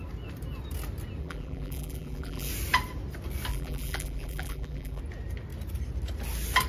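Two sharp metallic clanks, each with a brief ringing tone, about four seconds apart, over a steady low rumble and scattered small clicks.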